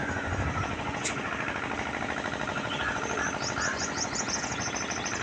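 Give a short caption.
Birds chirping and calling, short sliding notes here and there.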